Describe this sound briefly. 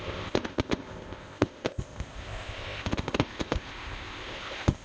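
Fireworks grand finale.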